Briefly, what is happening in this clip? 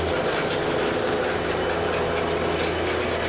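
John Deere 1025R compact tractor's three-cylinder diesel engine running under load while driving a PTO-powered King Kutter rotary tiller through soil. The tiller tines churn the ground with scattered clicks and knocks.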